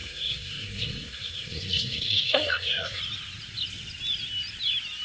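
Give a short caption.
Many wild birds chirping and trilling together.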